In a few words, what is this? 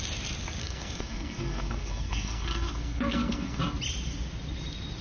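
simmering stew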